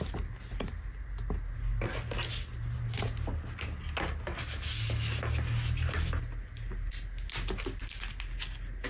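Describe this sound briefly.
Sticker sheets and paper album inserts being handled and shuffled, rustling and scraping.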